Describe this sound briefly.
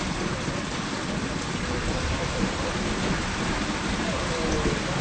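Steady, even hiss of water.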